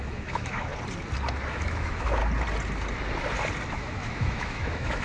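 Wind gusting on the microphone in low rumbling patches over the steady wash of ocean surf.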